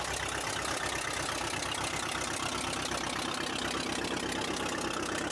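Engine of a 1938 McCormick-Deering 10-20 tractor running steadily under load as it pulls a two-bottom plow, with a rapid, even beat.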